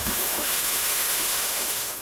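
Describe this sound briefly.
Tap water running into a stainless steel sink while dishes are washed, with dishes and bowls knocking and clattering against each other and the sink.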